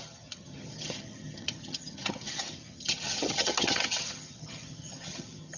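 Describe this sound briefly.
Potting mix of soil and carbonized rice hulls being stirred and scooped by hand in a large metal basin.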